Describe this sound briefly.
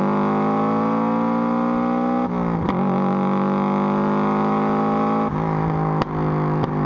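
Subaru Impreza GC8's flat-four engine through an aftermarket 'twister' exhaust, heard close to the tailpipe.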